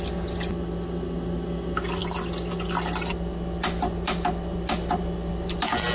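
Control-panel buttons on a LifeBasis ultrasonic cleaner clicked about ten times as the timer is set. About five and a half seconds in, the cleaner switches on with a steady electric hum and a hiss from its water bath.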